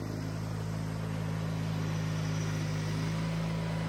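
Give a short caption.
1992 John Deere 318 garden tractor's Onan two-cylinder engine running steadily while driving its front-mounted snowblower through wet snow; the level swells and eases a little as the tractor moves and takes up snow.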